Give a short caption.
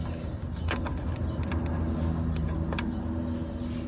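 Scattered sharp metallic clicks and light scrapes as a replacement knock sensor is worked by hand up against the engine block of an Acura RSX.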